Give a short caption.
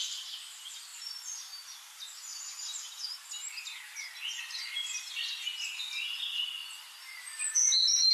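A songbird singing in bouts of fast, high trills, with quieter chirps between the bouts.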